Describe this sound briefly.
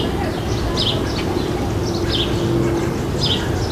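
Bird chirping.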